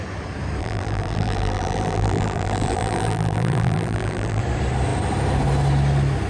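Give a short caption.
Caterpillar 993K wheel loader's big diesel engine running under load.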